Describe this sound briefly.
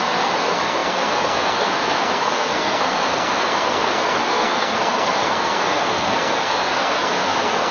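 Mountain stream rushing and splashing over boulders and small cascades, a steady, unbroken rush of water.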